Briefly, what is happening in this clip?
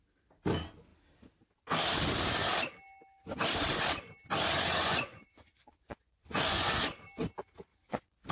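Hikoki 216 mm sliding mitre saw making repeated shallow trench cuts into plywood with its depth stop set.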